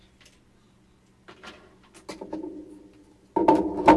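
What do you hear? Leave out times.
Handling knocks as parts are taken out: a few clicks and rustles.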